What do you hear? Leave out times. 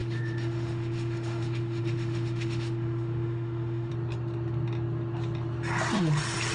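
Electric toothbrush humming steadily.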